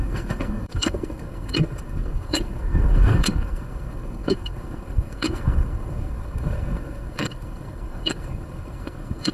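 A series of sharp clicks, roughly one a second at uneven spacing, over a faint low hum.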